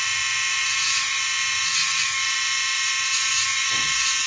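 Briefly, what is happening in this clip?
Electric hair clipper running with a steady buzzing hum as it trims beard hair along the cheek line from sideburn to jaw.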